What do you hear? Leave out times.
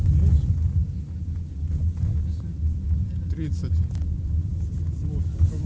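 Low rumble of a moving car heard from inside the cabin, swelling and easing irregularly.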